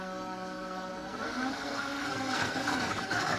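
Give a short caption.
Countertop blender running on a green smoothie of fruit, greens and water. The motor whine climbs in pitch in steps as it speeds up.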